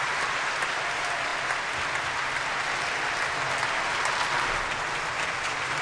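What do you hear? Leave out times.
Audience applauding, a steady dense clapping that runs on without a break.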